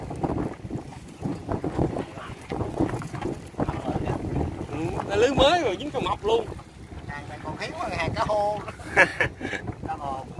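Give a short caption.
Wind buffeting the microphone.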